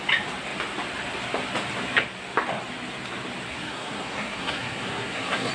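A steady hiss, with several light, sharp clicks and knocks from plastic PVC pipe fittings being handled.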